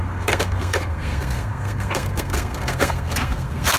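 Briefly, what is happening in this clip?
Scattered small clicks and crunches of gravel under a body shifting on the ground, over a low steady hum.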